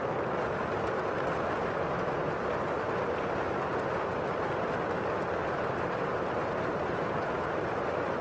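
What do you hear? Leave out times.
A steady, unchanging rushing noise with no separate events and no rise or fall in level.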